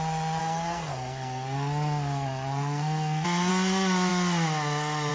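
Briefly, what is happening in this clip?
Stihl MS 170 two-stroke chainsaw running at full throttle while cutting through a tree trunk, its engine note wavering continuously as the chain bites into the wood.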